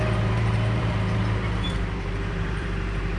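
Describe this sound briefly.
John Deere 4066R compact tractor's diesel engine running steadily as the tractor drives, towing a log splitter.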